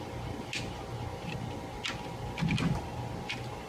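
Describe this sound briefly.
A cat's paws and claws tapping and clicking against a glass door, about a dozen irregular sharp taps.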